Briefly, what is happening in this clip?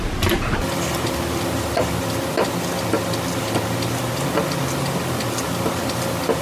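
Kitchen knife cutting through a banana held in the hand, giving scattered soft clicks and taps as the blade goes through and the slices drop into a bowl of yogurt, over a faint steady hum.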